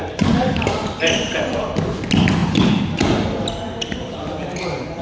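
Badminton play in an echoing gymnasium: a run of sharp racket hits on a shuttlecock and thuds of footwork on a wooden floor, about six in quick succession in the first half, over the chatter of voices in the hall.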